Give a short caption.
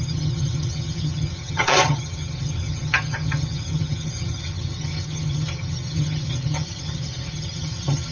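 Slotted wooden spatula stirring grated coconut and melting jaggery in a nonstick pan with freshly added ghee: faint sizzling and scraping over a low steady hum.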